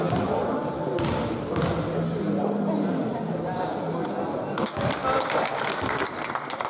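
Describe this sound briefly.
A basketball bouncing on an indoor court floor, a few single bounces early on.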